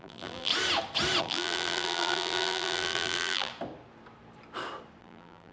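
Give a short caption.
Cordless drill boring dowel holes through a dowel jig into the edge of a southern yellow pine board, its motor whining in many quick trigger bursts.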